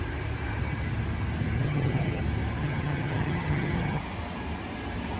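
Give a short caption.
PKP Intercity express train running at speed.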